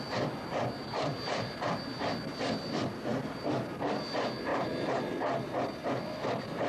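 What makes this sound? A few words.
steam locomotive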